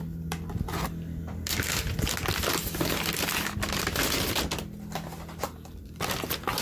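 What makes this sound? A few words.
paper bag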